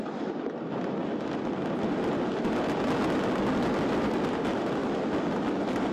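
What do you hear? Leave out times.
Explosive demolition charges in a high-rise building going off in a rapid string of sharp bangs.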